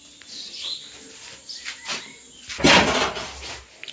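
A few faint high chirps and small clicks, then one sharp knock about three seconds in, the loudest sound, with a short ring after it.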